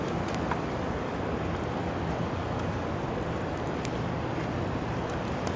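Blizzard wind rushing steadily over the microphone, with a steady low hum underneath.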